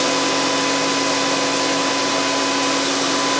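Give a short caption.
Spindle shaper running steadily with a power feeder pushing a cabinet door panel edge past the cutter: a constant machine hum with a steady tone.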